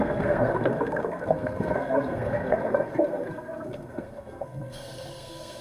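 Scuba diver exhaling through a regulator: a sudden loud burst of bubbling that fades over about four seconds, then a short hiss near the end.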